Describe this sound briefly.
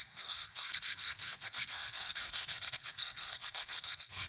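A small handheld mini grinder (rotary tool) with a sanding bit, grinding the plastic of a gas lighter.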